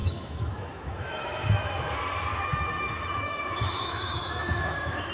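Indoor volleyball rally on a wooden sports-hall floor: many short shoe squeaks, thuds of feet and ball, and players' voices calling out in the reverberant hall.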